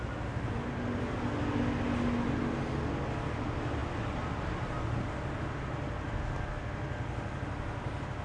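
Corded electric hair clipper running with a steady low buzz as it cuts short hair close at the side and back of the head for a fade.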